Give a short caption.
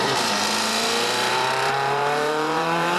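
Race car engine working hard through a cone slalom.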